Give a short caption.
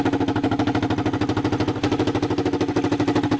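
1986 Honda TRX200SX ATV's single-cylinder four-stroke engine, mounted in a converted golf cart, running under way.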